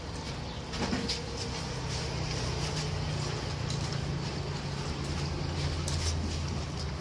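A vehicle engine running close by, a steady low hum that sets in about half a second in, with light clicks of metal tongs and the rustle of a plastic bag as fried food is picked and bagged.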